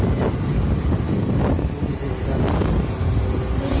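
Wind buffeting the microphone of a phone carried on a moving scooter, a loud, steady low rush, with the scooter running beneath it.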